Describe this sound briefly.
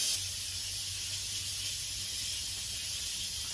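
Instant Pot pressure cooker venting steam through its release valve after cooking.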